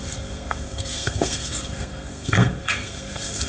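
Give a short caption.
Dough being rolled out with a wooden rolling pin on a plastic-covered table: scattered knocks and taps as the pin and gloved hands hit the tabletop.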